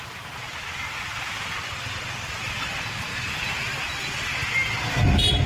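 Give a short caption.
Road traffic noise, a steady hiss of passing vehicles.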